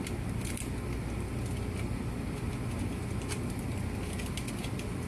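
Steady low background hum, with a few faint crinkles and ticks from aluminium foil and tape being pressed and wrapped around a jar, mostly in the second half.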